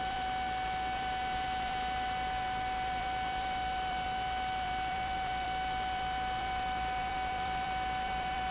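Steady electrical hum with a constant high whine and an even background hiss, unchanging throughout: noise of the recording and playback system, with no other sound.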